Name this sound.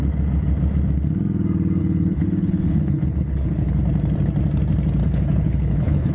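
motorcycle engine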